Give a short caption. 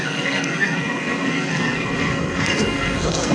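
Spinning reel being cranked steadily while a hooked walleye is reeled in, with a steady low hum underneath.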